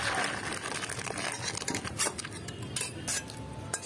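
Cooked mung dal water pouring from a pot into a steel bowl, a steady splashing rush for about the first second and a half. Then a metal spoon clinks and scrapes against a steel pan several times.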